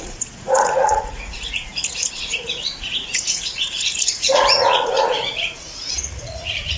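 Small birds chirping repeatedly, over three short mid-pitched meows from a domestic cat: one at the start, one about half a second in and one about four and a half seconds in.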